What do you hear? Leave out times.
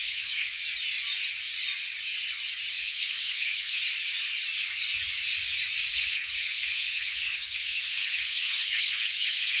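Many birds chirping and calling loudly at once in an evening chorus.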